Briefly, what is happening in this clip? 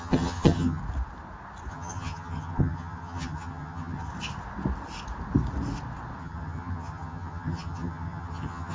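Craft knife blade cutting and scraping through packed kinetic sand, which crumbles away: soft, irregular gritty crunches and scratches over a faint steady hiss.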